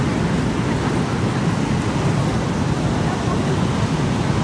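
Steady rumble of street traffic, with motorbikes and cars passing close by.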